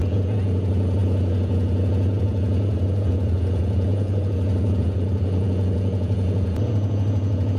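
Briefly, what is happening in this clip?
Nissan S14 240SX engine idling steadily.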